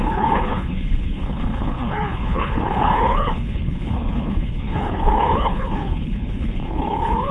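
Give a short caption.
Least tern calls played back slowed down, so they sound much lower and drawn out.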